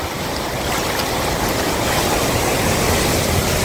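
A Hyundai hatchback driving through deep floodwater, its wheels churning up a heavy rushing splash of spray that grows louder as the car comes close and passes.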